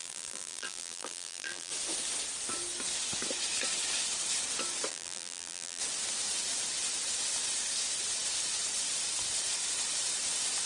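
Minced pork frying and sizzling in a metal wok, with a spatula scraping and clinking against the wok a few times in the first half, then a steady sizzle.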